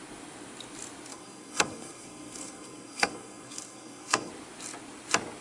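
Plasma torch on a CandCNC Super-ZX torch lifter, moved up and down by hand on its slide, giving four sharp clicks about a second apart over a steady low hum. The lifter is running free with no binding.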